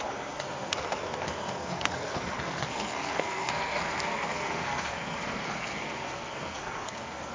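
00 gauge model train running along the track, a steady rolling hiss with irregular clicks of wheels over rail joints, growing louder about halfway through and then fading as it passes.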